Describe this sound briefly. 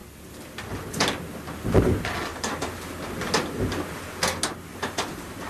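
Blizzard wind heard from inside a house, with loose window shutters knocking and rattling at irregular intervals.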